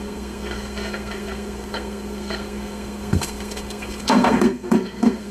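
Cat clawing and kicking at a sisal-rope scratching post: a single low thump, then near the end a quick run of five loud, scratchy scuffs about a third of a second apart.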